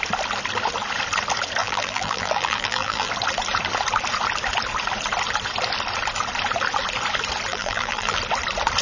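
Water trickling and lapping: a steady stream of small splashes and gurgles with no let-up.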